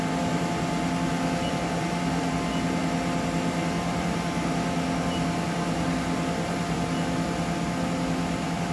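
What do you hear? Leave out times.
Mori Seiki SL-154SY CNC lathe running: a steady mechanical hum holding several fixed tones, its level unchanging throughout.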